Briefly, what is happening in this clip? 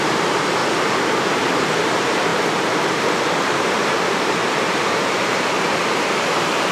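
Ocean surf breaking on a beach.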